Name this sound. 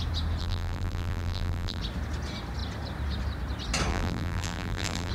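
bird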